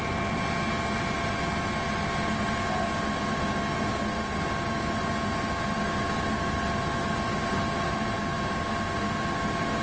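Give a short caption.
Helicopter engine and rotor noise picked up on board: a loud, even rush with several steady whining tones over it, unchanging throughout.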